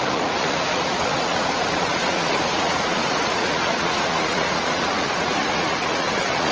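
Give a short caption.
River rapids rushing over rocks: a steady, unbroken whitewater noise.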